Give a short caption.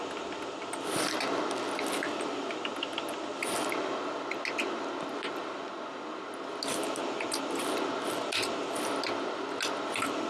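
Computer keyboard typing: irregular keystrokes in short runs with pauses, a few presses louder than the rest, over a steady faint background hum.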